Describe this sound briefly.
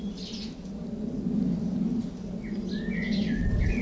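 Small garden songbirds chirping and singing, short high calls and a few whistled notes scattered throughout, over a steady low hum.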